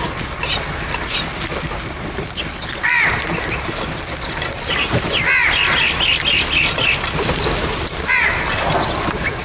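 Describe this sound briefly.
House crows cawing.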